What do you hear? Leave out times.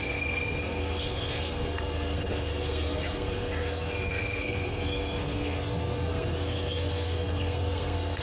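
Outdoor bush ambience: an insect ticking steadily at a high pitch, with scattered short bird chirps and a few brief repeated whistled calls, over a constant low hum.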